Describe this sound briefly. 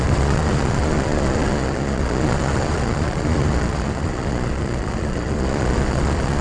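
Wind rush on a handlebar-mounted camera mixed with the engine of a Honda Rebel motorcycle cruising on a paved road, a steady even noise.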